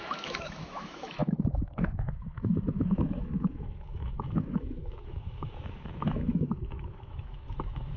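Sea water lapping and splashing around a camera held at the surface, an even hiss, cut off about one and a half seconds in. A low, uneven rumble of wind buffeting a phone microphone follows, with a few light clicks.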